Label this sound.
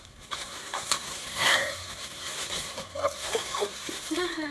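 plastic bag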